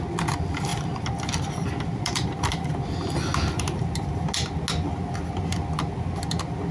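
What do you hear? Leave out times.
Irregular light clicks and knocks of a transformable toy jet's parts being handled and pegged together, with a few sharper clicks as pieces seat into their slots.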